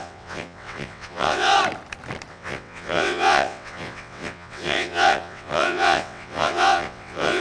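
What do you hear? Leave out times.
A marching column of sailors shouting a cadence in unison as they march.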